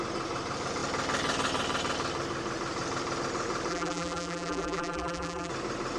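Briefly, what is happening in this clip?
Diesel engine of a 1975 Ford 550 backhoe running steadily.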